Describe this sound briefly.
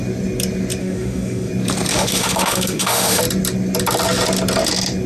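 Electric scale RC rock crawler (Axial SCX10 III) crawling slowly over rocks.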